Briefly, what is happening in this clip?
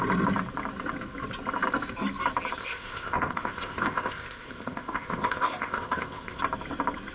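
Motorboat engine running steadily with water washing past the hull.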